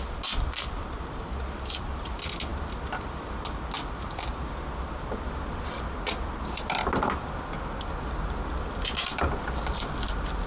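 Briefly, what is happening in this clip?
Silver duct tape being pulled off and handled in short rips, with small crackles between.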